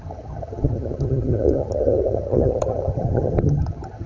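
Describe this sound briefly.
Muffled underwater rumbling and gurgling of moving water, picked up by a GoPro in its waterproof housing while submerged. It surges and eases unevenly.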